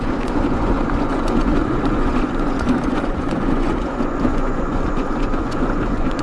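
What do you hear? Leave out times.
Mobility scooter running along a rough, worn paved road: a continuous rumble with a steady hum, and many small rattles and knocks as the scooter jolts over the bumps.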